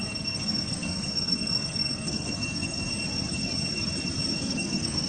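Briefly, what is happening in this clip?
Steady, unbroken high-pitched drone of cicadas in the forest canopy, over a low, even background rumble.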